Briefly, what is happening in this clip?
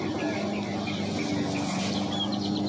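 Lawn mower engine running steadily as a low hum.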